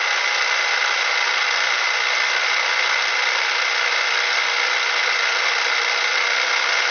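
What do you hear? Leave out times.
Film projector running: a steady whirring hiss with a thin, high, unchanging whine.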